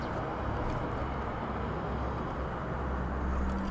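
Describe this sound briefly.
Steady rumble of distant road traffic.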